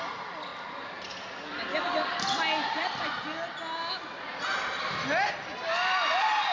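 Indoor volleyball rally: the ball struck with a sharp smack about two and a half seconds in, sneakers squeaking on the court, and young women players shouting short calls to each other, echoing in a large sports hall.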